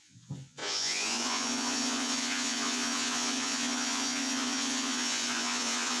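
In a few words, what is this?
air blower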